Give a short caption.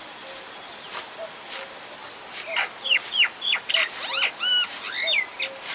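Common myna singing.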